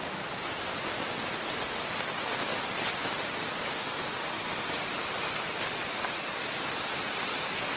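Steady, even hiss of outdoor background noise, with a few faint ticks.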